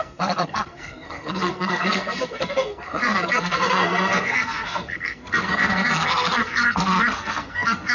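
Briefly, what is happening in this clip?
A mixed farmyard flock of domestic geese, ducks and chickens calling over one another, with the geese honking loudest.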